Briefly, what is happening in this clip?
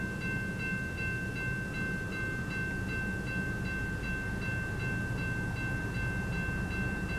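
Railroad crossing warning bell ringing continuously, signalling an approaching train, over a steady low rumble.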